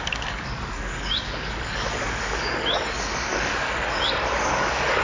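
Bird chirps, short sweeping calls repeated about every second and a half, over a steady outdoor wash of noise. The wash grows slowly louder near the end as an approaching jet airliner, a Boeing 737, comes closer.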